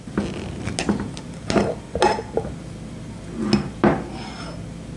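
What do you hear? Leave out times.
A glass jar being handled and opened, with a series of short clicks, clinks and knocks from the jar and its lid.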